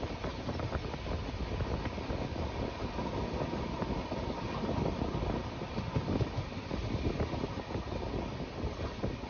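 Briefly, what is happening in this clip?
Passenger train running at speed, heard from inside a coach: a steady rumble of the wheels on the rails broken by frequent irregular knocks.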